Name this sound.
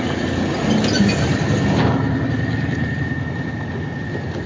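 vehicle engine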